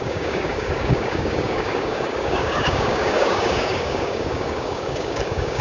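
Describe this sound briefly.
Small sea waves washing and fizzing up a sandy shore, with wind buffeting the microphone.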